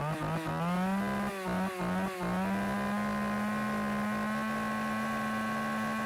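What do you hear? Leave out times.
36cc Makita two-stroke chainsaw being run.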